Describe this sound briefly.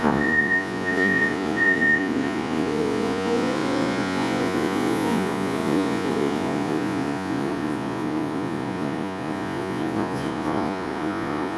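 Wheel loaders' diesel engines running while clearing snow.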